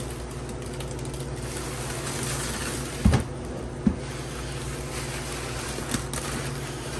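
A wet sponge full of thick, foamy cleanser paste being squeezed and kneaded by rubber-gloved hands in a plastic tub: a continuous crackling squelch over a low steady hum. Two dull thumps come a little under a second apart near the middle.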